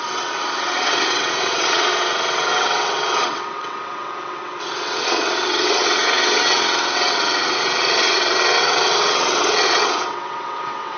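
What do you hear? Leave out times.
A bowl gouge cuts a very dry elm bowl spinning on a wood lathe, a loud scraping hiss of shavings in four long passes with short pauses between them.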